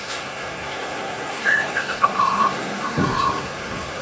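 A few whistled notes, stepping down in pitch over about two seconds, with a low thump near the end.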